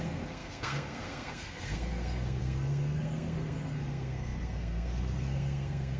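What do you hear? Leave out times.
Truck engine heard from inside the cab while driving a flooded, rutted dirt track, its pitch rising and falling in several swells as the throttle is worked, with a deep rumble underneath.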